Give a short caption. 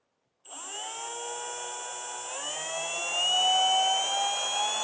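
Cordless drill driving a screw through an aluminium micromesh gutter guard into the gutter.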